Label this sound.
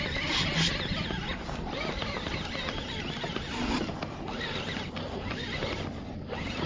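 fishing reel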